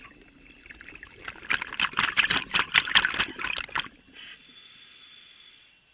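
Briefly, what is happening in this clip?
Scuba diver breathing through a regulator, heard underwater: four long bursts of bubbling crackle as each exhalation's bubbles rush up past the microphone, with quieter pauses for the inhalations between them.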